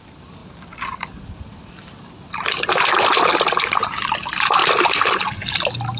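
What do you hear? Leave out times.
A hand swishing and scrubbing a small plastic toy truck underwater in a plastic basin of muddy water.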